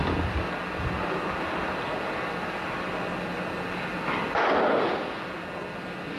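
Steady hiss and hum from an old video recording's soundtrack, with a short, louder rush of noise about four and a half seconds in.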